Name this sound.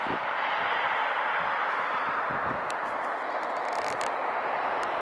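road traffic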